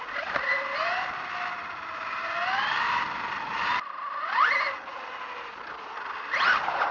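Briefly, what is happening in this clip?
Electric RC buggy's motor whining, its pitch rising and falling with the throttle.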